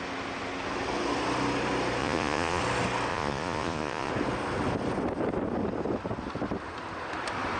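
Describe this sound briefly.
Honda Lead 125 scooter's single-cylinder engine running on the move, mixed with heavy wind noise on the microphone.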